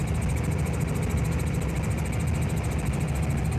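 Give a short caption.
Robinson R44 Raven I helicopter in flight, heard from inside the cabin: the loud, steady drone of its six-cylinder piston engine and rotors.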